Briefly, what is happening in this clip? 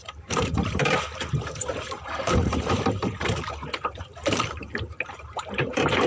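Irregular knocks, clatter and rustling as a fisherman handles a handline spool and gear in a small wooden fishing boat, with occasional thumps against the hull.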